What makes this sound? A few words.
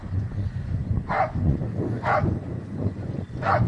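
dog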